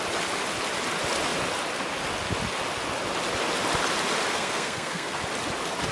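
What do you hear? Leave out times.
Small sea waves washing and lapping among shoreline rocks.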